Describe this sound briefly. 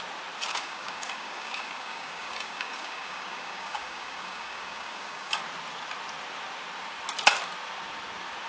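Hands handling the plastic frame, carriage and timing belt of a stripped-down Epson inkjet printer, making scattered clicks and clacks over a steady hiss.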